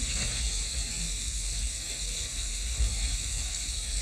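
Steady hiss with a low hum underneath, the background noise of an old film soundtrack during a held silence, with one faint tick about three seconds in.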